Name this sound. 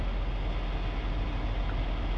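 truck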